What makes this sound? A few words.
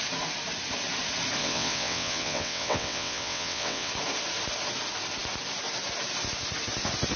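machine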